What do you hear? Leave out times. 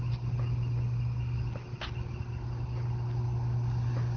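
A steady low hum.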